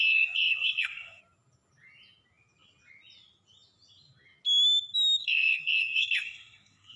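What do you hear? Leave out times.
Oriental magpie-robin singing.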